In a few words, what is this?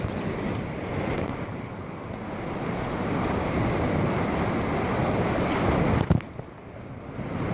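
river rapid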